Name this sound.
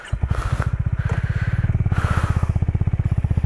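motorcycle engine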